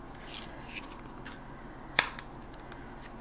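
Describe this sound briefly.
Tape on a package being cut and the package opened by hand: a few sharp clicks.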